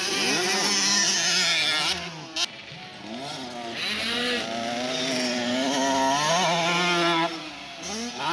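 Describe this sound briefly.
Motocross bike engines revving hard and easing off again and again, the pitch climbing through the gears and dropping when the throttle closes; among them is a KTM 125cc two-stroke motocross bike.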